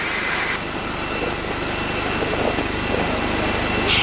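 Jet aircraft engine noise, a steady rush with a thin high whine, slowly growing louder.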